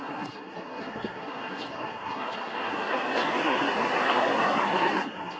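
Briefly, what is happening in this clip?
Twin turbofan engines of a jet airliner taxiing at low power, a steady jet noise.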